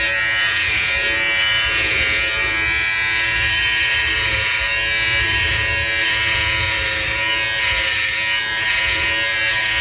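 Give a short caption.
Cordless electric hair clipper buzzing steadily as it is run over a closely cropped scalp, shaving the head.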